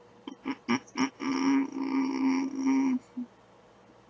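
A person's voice making wordless sounds: a few short voiced sounds, then a drawn-out hum held on one pitch for under two seconds.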